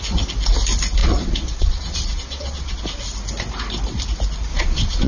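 Pet Eurasian red squirrel nibbling a lettuce leaf: faint, quick crunching and rustling of the leaf.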